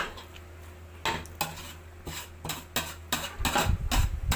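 A metal spoon stirring a chopped, moist mixture in a stainless steel pot, clinking and scraping against the pot's sides in irregular strokes. The clinks are few at first and come quickly in the second half.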